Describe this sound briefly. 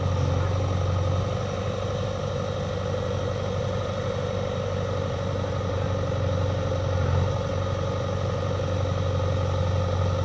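JCB 3DX backhoe loader's diesel engine running steadily while the backhoe arm digs and dumps soil.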